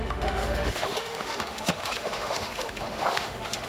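Low rumble under a few voices that cuts off suddenly about a second in, followed by a quieter wash of water lapping and sloshing close to the microphone with small splashes and faint voices.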